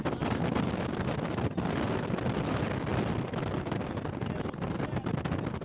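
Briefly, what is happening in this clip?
Steady rush of wind buffeting the microphone over the running rumble of a moving road vehicle.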